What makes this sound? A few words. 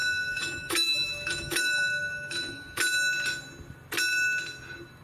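crossing bell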